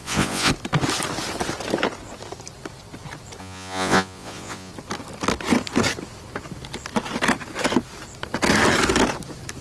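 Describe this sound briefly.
Folding pocket knife slicing the packing tape on a cardboard box, with scraping, clicks and short rasps.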